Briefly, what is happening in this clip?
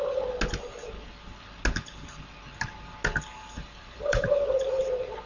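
Computer keyboard keys pressed slowly one at a time.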